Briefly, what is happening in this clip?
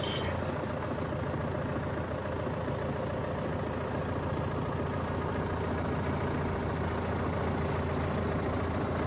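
John Deere 6125R tractor's four-cylinder diesel engine idling steadily.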